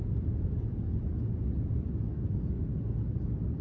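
Airliner cabin noise during the takeoff roll: a steady, loud, low rumble from the jet engines and the wheels running along the runway.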